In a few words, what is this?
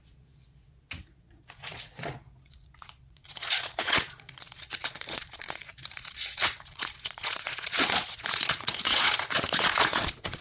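foil wrapper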